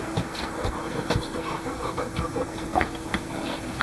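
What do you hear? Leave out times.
Light, scattered taps and knocks from a dog and kitten moving about on a wooden floor and a pom-pom cat teaser toy bumping a metal cabinet, over a steady hiss with a faint hum.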